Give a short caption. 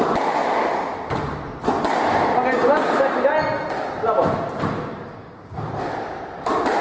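A squash rally: the ball striking rackets and the court walls again and again at irregular intervals, echoing in the enclosed court, with short high squeaks of shoes on the wooden floor.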